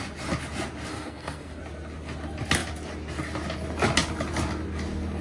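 Cardboard box and packaging rustling and scraping as a solar LED floodlight is slid out of its box, with a couple of sharp knocks about two and a half and three and a half seconds in.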